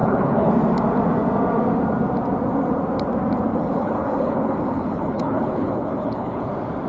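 Airbus A319-111 airliner's twin CFM56-5B turbofan engines heard from below as it flies away on landing approach: a steady jet rumble that fades away near the end.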